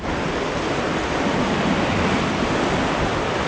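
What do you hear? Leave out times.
Sea waves washing and splashing against a rocky shore as a steady rushing noise, with wind on the microphone.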